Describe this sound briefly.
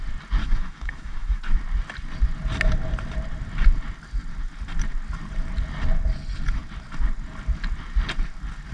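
Wind rumbling on a handheld camera's microphone, with the knocks and crunches of footsteps and camera handling during a walk along a tarmac lane. A faint steady tone runs underneath.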